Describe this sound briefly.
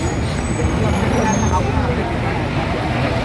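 Steady roadside traffic noise from vehicles passing close by: the engines and tyres of a bus, a lorry, three-wheelers and scooters.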